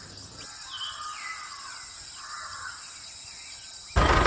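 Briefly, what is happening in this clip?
Birds chirping.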